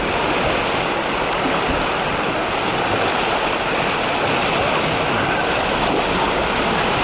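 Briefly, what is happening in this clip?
River rapids rushing steadily, whitewater churning.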